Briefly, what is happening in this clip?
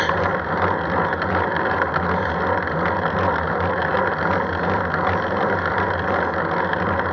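Steady hum and rumble of a vehicle in motion, heard from on board.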